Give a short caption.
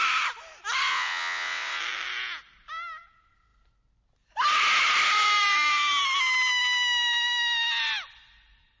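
High-pitched human screams: a string of short screams.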